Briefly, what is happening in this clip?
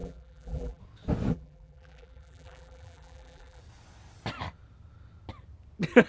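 Short bursts of a hand-held flame jet.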